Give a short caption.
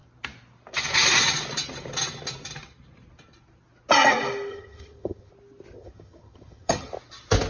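Red radishes tumbling out of a mixing bowl into a stainless-steel colander with a rattling clatter.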